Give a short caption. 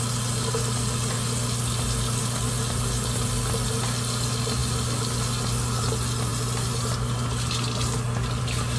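Water running steadily from a bathroom tap into the sink, an even hiss with a low steady hum beneath it.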